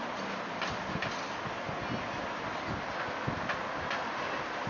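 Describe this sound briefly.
Steady outdoor city noise, mostly traffic, with distant voices and scattered sharp clicks and taps.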